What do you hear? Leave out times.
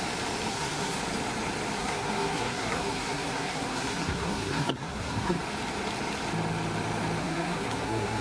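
Steady rush of rain heard from inside a car.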